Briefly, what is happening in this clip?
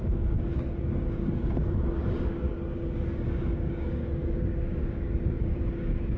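A small motor, most likely the kayak's outboard, running steadily at one unchanging pitch over a low rumble.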